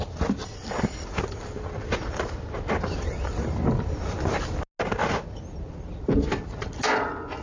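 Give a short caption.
Clicks and clunks from a Ford Bronco's rear swing gate as it is unlatched and opened and its fold-down tailgate table is lowered, with footsteps in snow.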